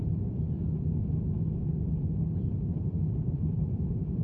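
Steady low rumble of cabin noise inside an Airbus A350-900 airliner in flight: engine and airflow noise heard from a window seat.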